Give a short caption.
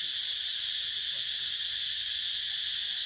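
Steady insect chorus, a continuous high-pitched buzz in several bands that never breaks.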